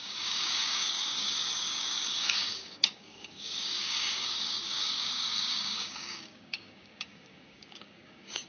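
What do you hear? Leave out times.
Electric water-heater immersion element sizzling and hissing in a pot of cold water with ice: the water boils at the hot element's surface while the bulk of the water stays cool.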